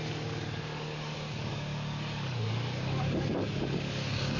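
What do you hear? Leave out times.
Snowmobile's two-stroke twin engine idling steadily.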